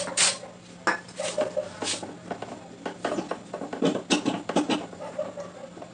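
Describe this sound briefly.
Seized Mondial electric fan motor being worked by hand: a series of short scraping rubs and clicks as the stuck rotor shaft and plastic front housing are twisted back and forth.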